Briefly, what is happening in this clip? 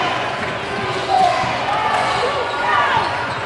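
Live sound of a basketball game in a gym: a ball bouncing on the hardwood floor and sneakers squeaking briefly several times, over a continuous babble of players and spectators talking and shouting, echoing in the large hall.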